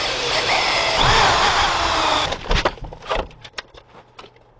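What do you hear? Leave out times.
Electric drill boring through a steel plate.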